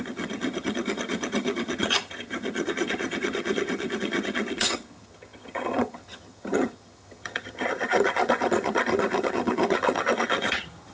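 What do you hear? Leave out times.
A small hand file rasps back and forth on a tiny metal horseshoe-shaped valve cotter held in pliers against a wooden block, in quick, even strokes.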